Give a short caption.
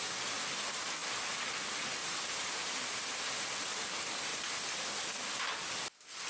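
Heavy rain pouring steadily onto a street.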